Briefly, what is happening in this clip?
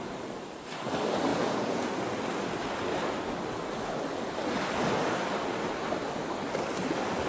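Sea surf.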